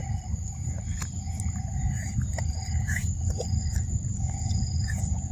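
Steady high-pitched insect drone over a low rumble, with scattered small clicks and a brief chirp about three seconds in.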